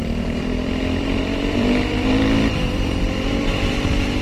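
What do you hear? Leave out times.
Dirt bike engine heard from the rider's own helmet camera.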